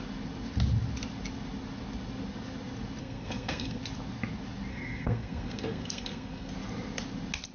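Small metal clicks and scrapes of pliers gripping and prying at a USB-C connector's metal shell and plastic housing, irregular, with a louder knock about a second in and a sharp click a little past five seconds, over a steady low hum.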